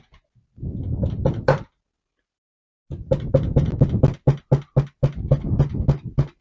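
Bookbinder's hammer tapping along the spine of a text block of folded paper signatures clamped in a backing press: a run of light knocks, about four or five a second, with one sharper knock about one and a half seconds in and a pause of about a second before the tapping resumes. This is backing: the blows fold the outer signatures over the backing boards to form the spine's shoulders.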